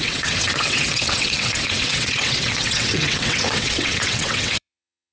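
Breaded mince-stuffed onion rings shallow-frying in oil in a pan on a low flame: a steady sizzle with scattered pops and crackles. The sound stops abruptly shortly before the end.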